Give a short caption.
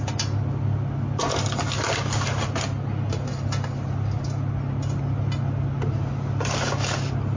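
Aluminium foil takeaway containers being handled as parathas are packed into them.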